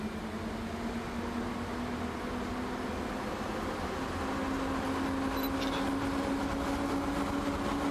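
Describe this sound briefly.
EU07 electric locomotive passing close by with its coaches.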